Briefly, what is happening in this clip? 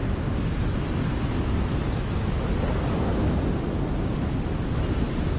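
Rough sea surf breaking continuously on a sandy shore, with wind buffeting the microphone in a steady low rumble.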